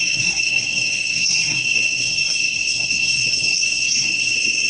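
Steady, high-pitched drone of insects, with a few short, sharp high chirps about one and a half seconds in and again near the end.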